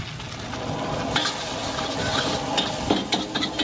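Char kuey teow noodles sizzling in a hot wok, with a metal ladle and spatula scraping and clinking against the wok as the noodles are stirred and tossed. The clinks come thicker near the end.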